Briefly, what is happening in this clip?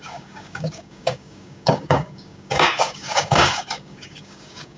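A cardboard egg carton being handled and eggs set down on a wooden cutting board: scattered soft knocks and clatters.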